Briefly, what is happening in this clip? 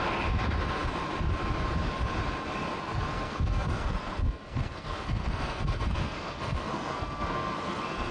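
Jet engines of a Boeing 787-9 running at low thrust as the airliner taxis, a steady hiss with a thin whine near 1 kHz. Irregular low gusts of wind buffet the microphone.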